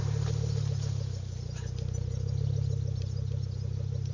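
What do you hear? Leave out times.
Ford Focus RS engine through its Milltek exhaust.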